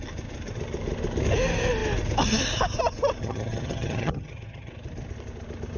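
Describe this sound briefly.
KTM dirt bike engine idling, with scattered knocks and rustles over it.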